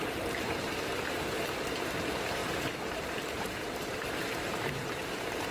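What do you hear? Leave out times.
Heavy rain falling on a corrugated metal roof: a steady, dense patter with no pauses.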